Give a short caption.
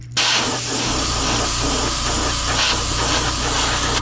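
Airbrush spraying paint with a steady hiss.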